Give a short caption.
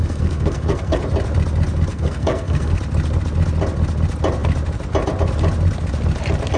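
Cold-started 318 V8 with a two-barrel carburettor idling steadily.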